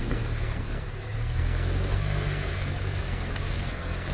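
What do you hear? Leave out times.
Off-road car engine running at low revs while driving slowly over a rutted snowy track.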